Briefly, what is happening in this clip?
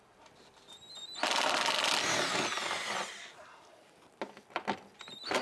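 A 20-volt cordless power tool with an 8mm socket spins out wheel well liner screws in several bursts, its motor whine rising and falling.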